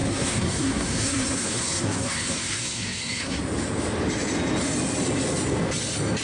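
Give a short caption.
CSX double-stack intermodal freight train rolling past at close range.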